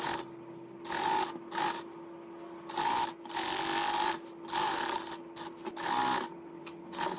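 Sewing machine stitching a seam in a series of short bursts, each under a second, stopping and starting about eight times. A faint steady hum sounds between the bursts.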